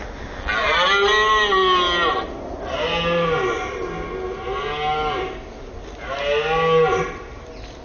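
A red deer stag roaring in the rut. It gives a series of about five long, deep roars with short pauses between them.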